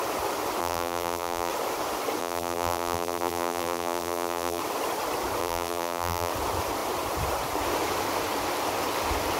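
Steady rushing of a fast-flowing river, with occasional low buffets of wind on the microphone in the second half.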